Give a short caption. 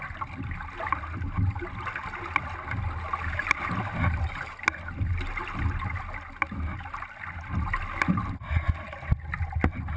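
Water splashing and gurgling along the hull of a Sunfish sailboat under way, with irregular low rumbling throughout.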